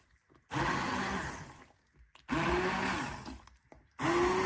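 Braun immersion (stick) blender puréeing cooked pumpkin, carrot and potato in a pot of soup, switched on and off in three short bursts. Each burst starts with a rising motor whine, churns through the liquid, then winds down.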